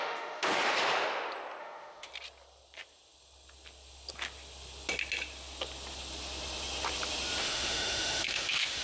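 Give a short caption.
Para Ordnance stainless 1911 pistol in .45 ACP firing 230-grain full metal jacket rounds.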